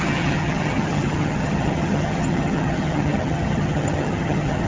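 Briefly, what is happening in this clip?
Steady low rumble of background noise with a faint hum, unchanging throughout.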